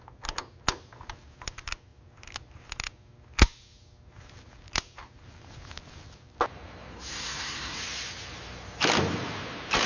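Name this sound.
tools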